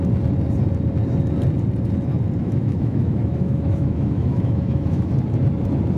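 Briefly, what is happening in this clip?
Steady cabin noise inside an Airbus A321-200 climbing out after take-off: the jet engines and rushing airflow give a deep, even roar, with a faint whine that comes and goes.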